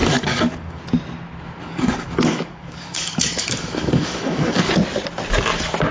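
Scissors cutting the plastic strapping bands on a cardboard box, then the cardboard flaps being pulled open, with scattered sharp clicks and knocks; the loudest comes nearly two and a half seconds in.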